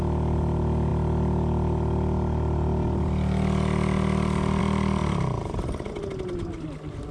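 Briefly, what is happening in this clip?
Small outboard motor running at steady revs, pushing a rowing boat along.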